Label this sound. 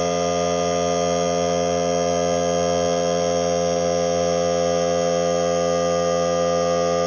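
air compressor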